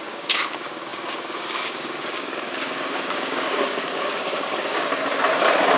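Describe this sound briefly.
A motor vehicle's engine, most likely a motorbike, running and growing steadily louder as it approaches.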